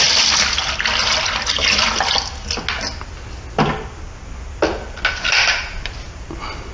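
Thin, watery Gardz primer-sealer pouring from its can into a plastic bucket for about two and a half seconds. A few short knocks and clinks follow as the can and bucket are handled.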